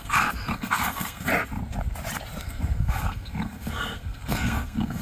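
A shepherd-type dog making short breathy sounds as it tugs and runs with a bite pillow, with scuffs and steps of feet on dry grass.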